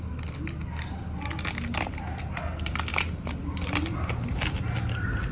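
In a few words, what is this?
plastic packet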